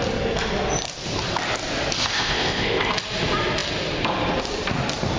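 Floor hockey warm-up: sticks striking shots and the shots thudding off the gym floor and walls, a scatter of irregular clacks and thuds.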